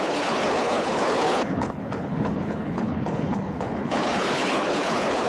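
A loud, steady rushing roar like a gust of wind or a passing rush of air, starting and stopping abruptly. In the middle it thins a little and several short sharp ticks come through.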